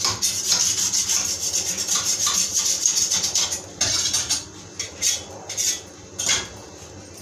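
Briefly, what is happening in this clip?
Dosa batter sizzling and crackling on a hot non-stick pan, a dense hiss of fine rapid crackles.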